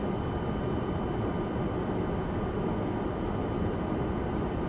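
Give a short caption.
Steady flight-deck noise of a Boeing 747-400ERF freighter: a constant rumble and hiss of the engines and airflow, with two faint steady high tones running through it.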